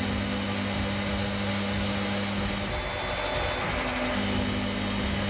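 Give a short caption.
Metal lathe running steadily, its cutting tool facing a 4140 steel back plate, with a constant motor hum under the cut.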